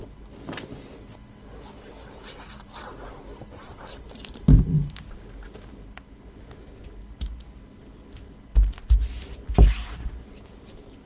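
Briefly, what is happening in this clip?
Card stock rustling and scraping on a cutting mat as die-cut card circles are glued and pressed together into layers.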